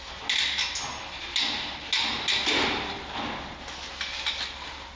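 Hands fitting a rubber dust boot over a brake caliper piston: a run of sharp clicks and snaps, about seven in the first three seconds, then a few fainter ones a little past four seconds in.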